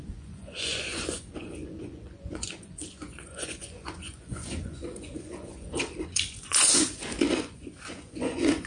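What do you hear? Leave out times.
Close-miked eating.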